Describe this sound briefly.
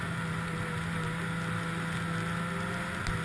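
Snowmobile engine running steadily at cruising speed, its drone holding a nearly even pitch with slight rises and falls, and a few faint clicks scattered through it.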